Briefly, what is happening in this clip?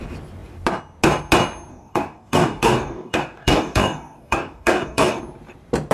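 Hammer tapping a new bronze bush into a Warn 8274 winch housing, driving it through the old bush.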